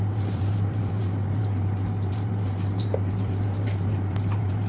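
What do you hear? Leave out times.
Eating by hand: fingers squishing and mixing rice with chicken curry.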